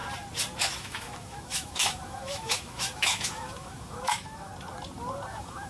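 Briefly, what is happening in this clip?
A flock of geese honking and calling continuously.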